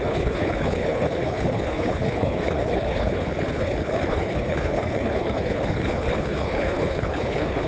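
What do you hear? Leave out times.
Apollo Jet Star microlight trike in cruising flight: its engine and pusher propeller run in a steady, unchanging drone, mixed with the rush of airflow over a wing-mounted camera.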